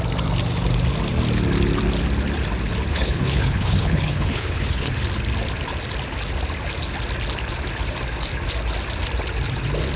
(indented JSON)
{
  "title": "Kopernikusstraße, Linz, Austria - Trickling fountain for small kids",
  "date": "2020-09-09 15:42:00",
  "description": "Young children like this small fountain. You can hear one protesting (briefly) as he is carried away from it. Once there were more elaborate toys - waterwheels, scopes etc - for playing with the water but they are no longer here. So they just climb on the low concrete and get thoroughly wet. There is a gurgling drain on one side.",
  "latitude": "48.27",
  "longitude": "14.30",
  "altitude": "283",
  "timezone": "Europe/Vienna"
}